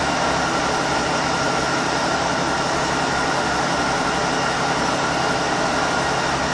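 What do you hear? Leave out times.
Class 150 Sprinter diesel multiple unit heard from inside the passenger saloon: its underfloor Cummins diesel engine running steadily, with a low fast throb and a steady high-pitched hum over an even rumble.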